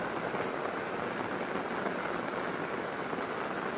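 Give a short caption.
Heavy tropical rain falling steadily, a dense even patter on the concrete lane and plants, heard from under an umbrella.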